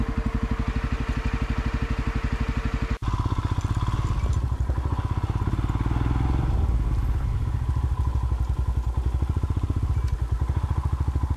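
Single-cylinder motorcycle engine running, its firing pulses steady and even, with the sound briefly cut about three seconds in and again near the end.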